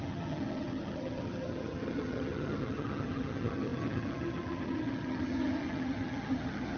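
Haas CNC vertical mill running under test after a servo amplifier repair, its spindle head travelling up on the Z axis. A steady machine hum, with a fainter whine that falls slowly in pitch.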